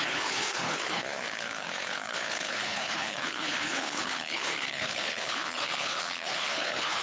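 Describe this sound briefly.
Several motocross bikes racing on the track, their engines revving up and down as they accelerate and shift, the pitch rising and falling throughout.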